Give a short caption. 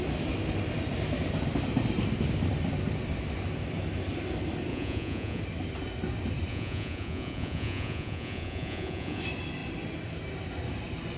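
BNSF double-stack intermodal freight train's well cars rolling past: a steady rumble and clatter of steel wheels on the rails, with a couple of brief high squeaks.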